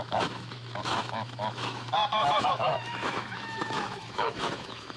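A small flock of white domestic geese honking, a run of short, repeated honks that is loudest and densest about two seconds in.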